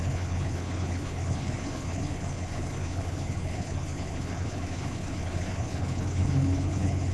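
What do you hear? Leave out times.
Castor C314 front-loading washing machine running, its motor giving a steady low hum as the drum turns the laundry during a cotton wash.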